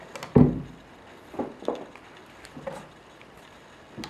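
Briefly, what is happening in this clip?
Bengal kittens playing with a feather wand toy: scattered knocks and thumps as they pounce and bat at it, bumping the carpeted cat tree and the wooden cabinet.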